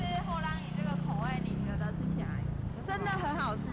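Women talking, with a steady low street rumble underneath.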